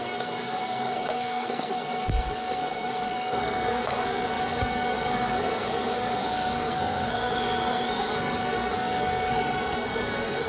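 TIG welding arc on a fuel pickup tube and flange: a steady buzzing tone that glides up in pitch as the arc comes up, holds for about ten seconds, then stops near the end. A single sharp knock sounds about two and a half seconds in.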